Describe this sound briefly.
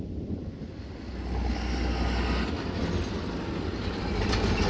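Claas farm tractor pulling a loaded trailer over a level crossing: a heavy low engine rumble swells.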